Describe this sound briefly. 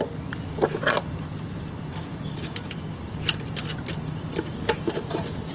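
Scattered light clicks and taps of a fuel tank and its mounting screws being handled and fitted onto a Briggs & Stratton 2 hp engine, over a steady low hum.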